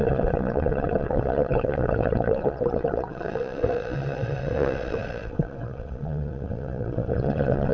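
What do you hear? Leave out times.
Scuba diver's regulator breathing, heard underwater.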